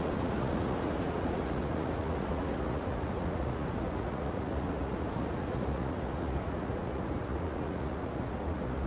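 Steady wind rushing through woodland trees, with a few faint, short, high chirps.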